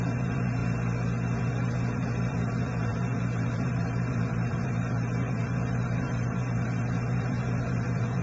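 Steady low background hum, with one faint click just after the start.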